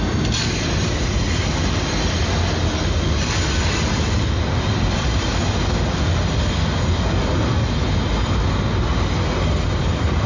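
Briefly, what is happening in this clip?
Long double-stack container freight train rolling past: a steady rumble of steel wheels on rail, with a thin high wheel squeal now and then as the cars take the curve.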